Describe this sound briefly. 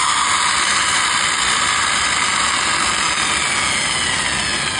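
Friction-flywheel motor of a 1:24 scale toy police car whirring freely after its wheels were spun against the floor, the gear whir slowly falling in pitch and fading as the flywheel runs down.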